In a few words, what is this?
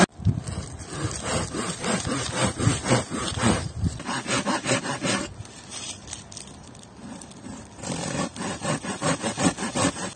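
hand saw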